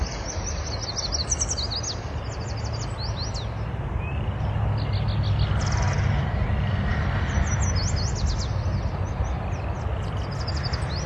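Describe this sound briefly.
Small birds chirping in quick high-pitched trills, over and over, above a steady low rumble of outdoor noise.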